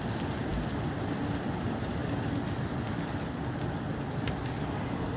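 Steady rain falling in a constant hiss, with a few faint drip ticks, over a low rush of gusty wind.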